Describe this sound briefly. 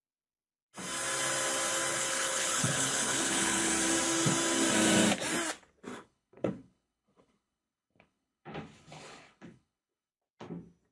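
Cordless drill running under load as it bores holes into a plywood block, in two steady spells broken by a cut.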